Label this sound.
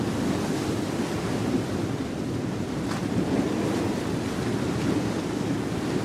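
sea waves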